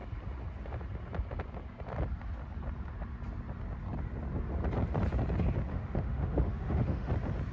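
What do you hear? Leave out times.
Car moving along a road, heard from inside the cabin: a heavy low rumble of wind and road noise.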